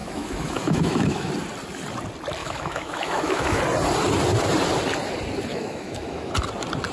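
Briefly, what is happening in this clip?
Small Baltic Sea waves washing up over a sandy beach, swelling and ebbing, with wind on the microphone.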